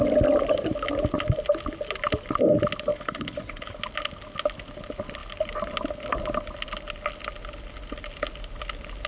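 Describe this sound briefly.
Underwater ambience recorded during a spearfishing dive: a rough, steady water noise with a low hum and many scattered sharp clicks.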